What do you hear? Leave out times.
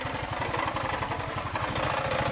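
Small single-cylinder engine on a homemade mini bike: a few irregular knocks and sputters.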